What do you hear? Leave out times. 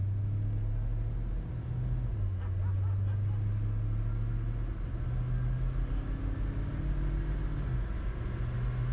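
A 1979 Chrysler Cordoba's 360 V8 running under load on a chassis dyno, heard from inside the car.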